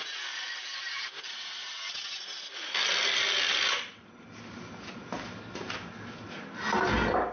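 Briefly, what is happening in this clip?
Cordless angle grinder with a cut-off wheel cutting through the aluminium bellhousing of a CD009 transmission case.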